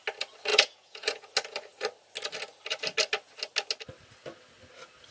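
Irregular clicks and knocks of hands and tools working at an electric motor mounted in a wooden machine frame, several a second, thinning out about four seconds in.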